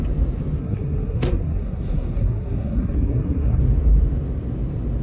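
Car driving slowly, heard from inside the cabin: a steady low rumble of engine and road noise, with one faint click about a second in.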